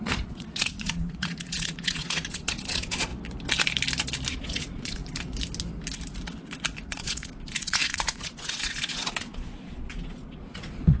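Plastic packaging crinkling and crackling as it is handled and pulled open, dense for about ten seconds, then a few scattered clicks near the end.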